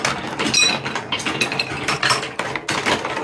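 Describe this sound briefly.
Many balls rolling and clattering down a TrixTrack marble run's wooden and plastic track, a dense unbroken stream of clicks over a steady rolling rumble.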